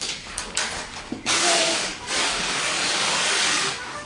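Gift wrapping paper being torn off a box by hand: a few short rips, then a long tear lasting about two and a half seconds.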